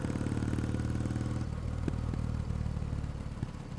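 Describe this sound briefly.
Kawasaki W1 Special vertical-twin motorcycle being ridden, the engine pulling hard, easing off with falling pitch and pulling again.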